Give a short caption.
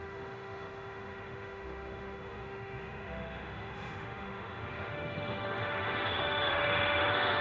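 Boeing 777 jetliner on final approach.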